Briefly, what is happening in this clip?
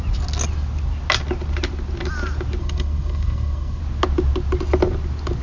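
Scattered metal clicks and knocks as a cordless drill-driver is fitted to the lid bolts of a Lectrasan marine toilet unit and the bolts and nuts are handled, over a steady low hum.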